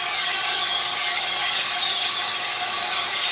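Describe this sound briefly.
Homemade vertical bandsaw sawmill cutting a slab off a wooden cant as the powered carriage feeds it through the blade, with a dust collector running alongside: a steady machine whir with a few constant hum tones.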